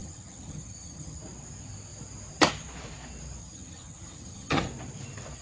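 Two sharp knocks, about two seconds apart, from heavy oil palm fruit bunches being speared with a spiked pole and loaded onto a truck. They sound over a steady high-pitched drone of insects.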